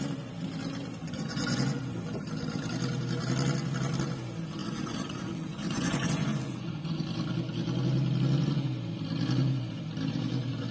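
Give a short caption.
Praga RN truck's engine running.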